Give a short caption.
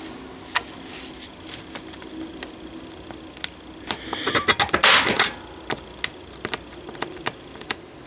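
A small metal hand tool scraping and clicking against the aluminium frame corner of an iPad Air as the bent corner is worked back into shape. Irregular sharp clicks and short rasps.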